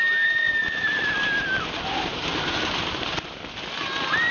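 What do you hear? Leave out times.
Several people screaming, a string of long high screams one after another and overlapping, over a steady rushing noise.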